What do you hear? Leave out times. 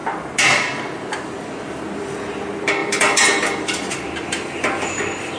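Screwdriver and bolt clinking and knocking against the thin steel drum of a cement mixer as a blade bolt is tightened from outside, with the nut held inside.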